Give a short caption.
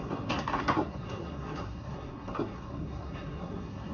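Front-loading washing machine on its rinse cycle: the drum turns with a steady low hum while wet laundry tumbles inside, giving a few short knocks.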